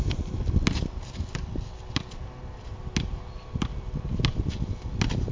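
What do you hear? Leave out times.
A basketball bouncing on an asphalt driveway as it is dribbled and shot, sharp irregular knocks, with a few spells of low wind rumble on the microphone.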